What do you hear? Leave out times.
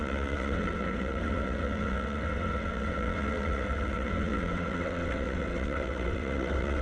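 Triumph Dolomite Sprint's 2.0-litre slant-four racing engine at speed, heard from inside the stripped cabin.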